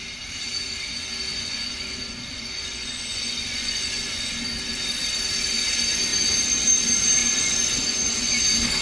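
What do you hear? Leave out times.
Two coupled electric locomotives, a JR EF81 hauling an ED75, rolling slowly past with their wheels squealing in several steady high tones.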